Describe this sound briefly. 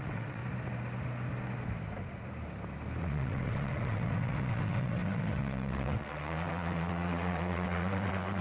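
UAZ-469-type off-roader's engine revving hard under load in mud.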